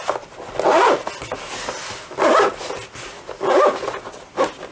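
Zipper on a hard-shell EVA drone storage case being pulled closed in a few short strokes, each a rising rasp, about a second or more apart.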